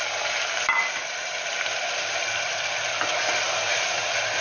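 Onion paste frying in hot oil in a stainless-steel pressure cooker, a steady sizzle as it is stirred with a steel ladle. A light click of the ladle on the pot comes about a second in and again just past three seconds.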